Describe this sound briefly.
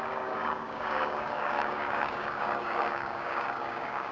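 Aircraft passing overhead: a droning engine whose tones slowly fall in pitch as it grows louder.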